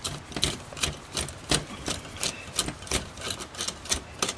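Thin screwdriver turning a small brass idle jet out of an Aisan two-barrel carburetor body: a run of irregular light metallic clicks and scrapes, about three or four a second.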